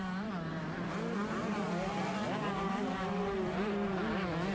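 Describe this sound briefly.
125cc two-stroke motocross bike engine running hard, its pitch rising and falling repeatedly as it revs up and down.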